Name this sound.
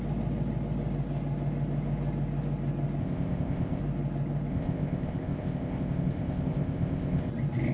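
car engine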